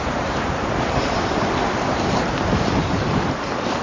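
Wind buffeting the camera microphone, a steady low rumble over outdoor noise.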